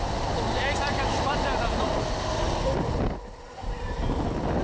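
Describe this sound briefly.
Mondial Turbine fairground ride in motion, heard from on board.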